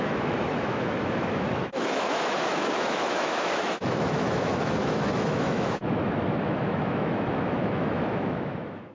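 A large waterfall's steady roar of falling water, heard in four shots joined by hard cuts, each at its own level. It fades in at the start and fades out near the end.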